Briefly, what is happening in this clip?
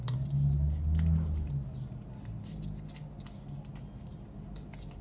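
Hands wrapping and pressing adhesive tape around small magnets on a length of copper wire: a scatter of small clicks and crinkles throughout.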